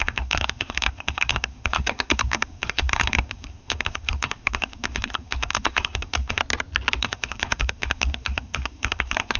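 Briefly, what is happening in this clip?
Keychron K2 Pro mechanical keyboard with Keychron Brown tactile switches and double-shot PBT OSA keycaps being typed on steadily: a dense run of key clacks, broken by a couple of short pauses.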